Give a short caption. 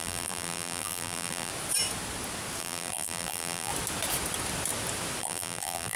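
A metal spoon clinking and scraping against a tin can and a small metal pot as food is spooned out.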